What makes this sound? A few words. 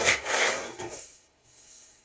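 paper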